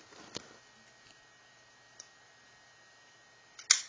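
Quantum ProDrive hard drive in a Macintosh LC II spinning, a faint steady high whine over a low hum. There are a few light clicks in the first second, then one sharp click about four seconds in.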